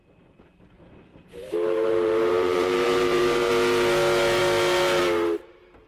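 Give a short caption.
Viscose Company #6, a small 0-4-0 steam tank locomotive, working hard with a steady exhaust rumble.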